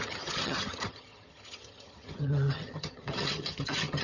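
Rummaging in a clear plastic storage tub: a brief rustle about half a second in, then a few short knocks and rustles near the end as items are moved about.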